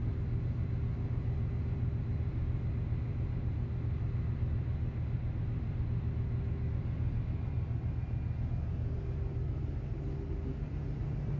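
Steady low drone of a ship's engine heard from inside the vessel, with a faint steady tone above it.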